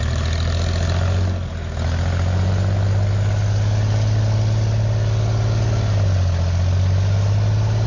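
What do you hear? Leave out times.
King Tiger (Tiger II) tank's Maybach HL230 V12 petrol engine running hard.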